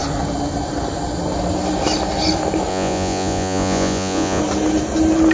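Radio-controlled rock crawler's electric motor and gear drivetrain whining steadily at low speed under load as it climbs a rock slab, the whine rising slightly in pitch near the end.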